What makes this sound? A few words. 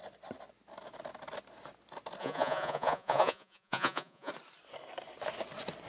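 paper rubbing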